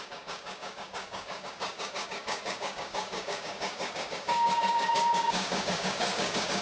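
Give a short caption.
Steam locomotive working hard with rapid, rhythmic exhaust chuffs.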